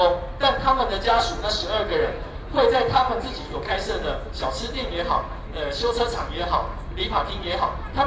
Walking through the site in protest, People and students occupied the Legislative Yuan
Binaural recordings
Taipei City, Taiwan, 20 March 2014, 22:59